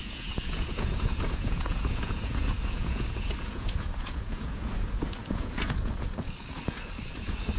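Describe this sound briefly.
Mountain bike being ridden along a forest trail: tyres on dirt and the frame and parts rattling over rough ground, with wind rumbling on the microphone.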